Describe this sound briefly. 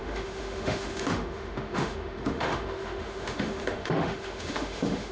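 Scissors snipping through a cardboard box and the cardboard being handled: irregular clicks, snaps and crackles.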